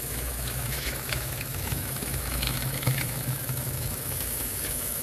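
HO-scale Athearn SDP40 locomotive chassis running at slow speed: a steady motor and gear hum with a few light clicks as the wheels cross the rails of the turnout.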